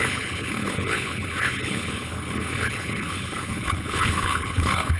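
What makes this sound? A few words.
motorcycle engine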